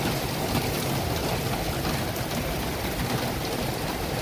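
Steady thunderstorm rain falling on a concrete driveway: an even hiss that does not let up.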